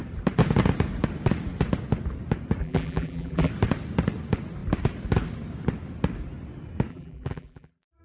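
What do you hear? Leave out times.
Fireworks going off.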